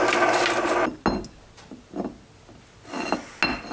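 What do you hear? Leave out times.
A large twist drill boring through steel plate in a drilling machine.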